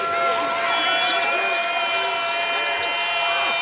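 Basketball game sound on a hardwood court: sneakers squeaking in short chirps and a ball bouncing, over a steady held tone that runs without a break.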